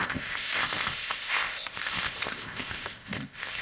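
Hands rubbing and pressing glued patterned paper flat onto a kraft paper mailer: paper rustling with scattered small clicks and ticks.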